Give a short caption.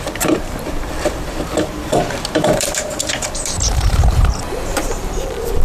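Clicks and knocks of an AGM battery being pushed into a Honda CB750's battery box and its terminal screw done up with a screwdriver, with birds chirping in the background.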